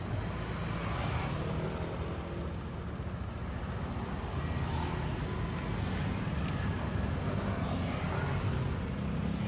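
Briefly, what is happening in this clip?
Motorbike riding through town traffic: engine running and road noise.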